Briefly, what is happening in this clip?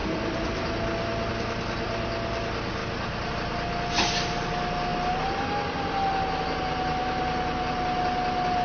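Interior sound of a 2009 VDL SB200 Wright Pulsar 2 diesel bus.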